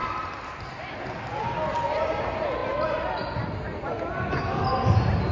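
A basketball bouncing on a hardwood gym floor amid the voices of players and spectators calling out during a game.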